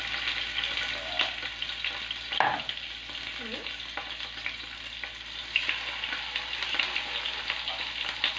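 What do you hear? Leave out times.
Marinated chicken pieces sizzling and crackling in hot oil in a deep nonstick pan, a steady hiss with many small pops, as more pieces are laid in one after another.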